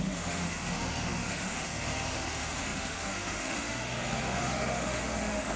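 Massey Ferguson tractor's diesel engine running steadily as it pulls a heavily loaded trolley through soft mud, working hard enough that the front wheels lift.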